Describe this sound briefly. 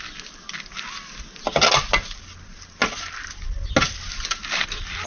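Metal shovel blade scraping and striking stony dirt, an irregular series of sharp scrapes and knocks.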